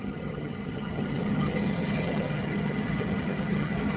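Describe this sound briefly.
A motor vehicle engine runs steadily with a low hum.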